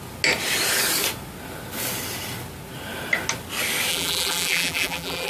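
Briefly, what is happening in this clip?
Dovo straight razor blade being honed on a wet whetstone: several back-and-forth strokes of steel scraping across the stone, with a few sharp clicks between strokes.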